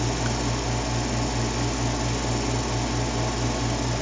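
Steady background machine hum and hiss, its low hum pulsing evenly several times a second, with a faint tick about half a second in from the pick working the lock's pins.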